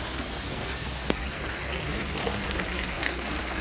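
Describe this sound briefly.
Steady rushing noise, water-like.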